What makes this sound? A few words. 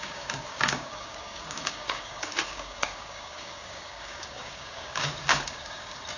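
dog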